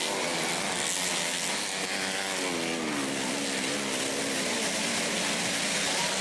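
Modified four-stroke 125 cc underbone race motorcycles running hard on a dirt track, their engine notes rising and falling as the riders work the throttles, with more than one bike heard at once.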